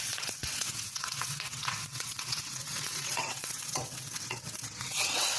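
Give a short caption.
Tadka of mustard seeds, fenugreek, asafoetida, dried red chillies and curry leaves sizzling and crackling in hot oil in a small pan.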